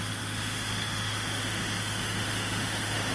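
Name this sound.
tractor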